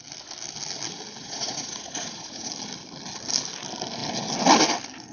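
Skateboard wheels rolling over rough asphalt, a continuous gritty rumble that grows louder as the board comes close, with a louder scraping rush near the end.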